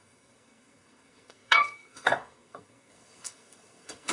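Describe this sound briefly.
A metal ladle clinking and knocking against an aluminium pot while scooping boiled eggs in soy-sauce broth. Scattered sharp clinks over a faint steady background.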